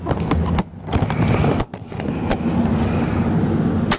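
Footsteps and scrapes on concrete, heard as scattered sharp clicks over a steady low rumble.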